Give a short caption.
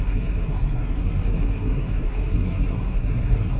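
John Deere 6150R tractor's six-cylinder diesel engine idling steadily, heard from inside the cab.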